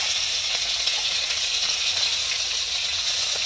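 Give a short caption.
Fish pieces sizzling in hot oil in a non-stick pan.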